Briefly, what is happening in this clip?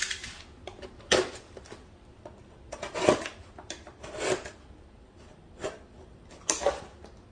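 A cardboard box being opened by hand: scattered short scrapes, rustles and taps as the tape on it is worked free and the flaps are pulled open.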